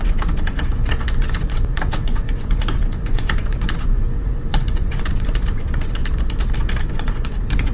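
Typing on a computer keyboard: a run of irregular key clicks with a brief pause a little past halfway, over a low steady hum.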